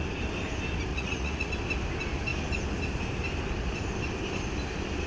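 Steady low rumble of distant city traffic heard from high up, with small birds chirping in quick repeated notes.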